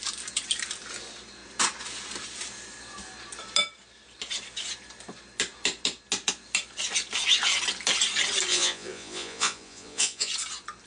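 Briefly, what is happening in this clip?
Metal spoon clinking and scraping against a glass mixing bowl as the tuna burger mixture is stirred together with eggs.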